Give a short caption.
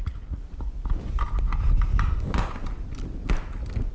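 A small screwdriver clicking, tapping and scraping against a wireless mouse's plastic shell as it is pried at the side buttons, with irregular knocks from handling the mouse.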